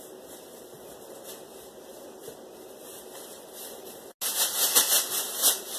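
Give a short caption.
Angelsounds fetal doppler resting on a pregnant belly, its speaker giving a steady static hiss.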